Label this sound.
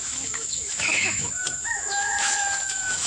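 rooster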